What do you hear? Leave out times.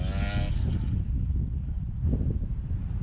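Wind buffeting the microphone in a steady low rumble.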